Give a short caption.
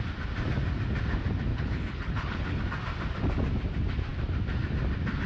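Steam-hauled train behind locomotive 3801 running along the line: a steady rumble with wheel-on-rail noise that doesn't let up.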